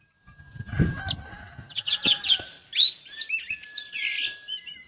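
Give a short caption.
Orange-headed thrush singing: bursts of quick, high whistled and twittering phrases broken by short pauses.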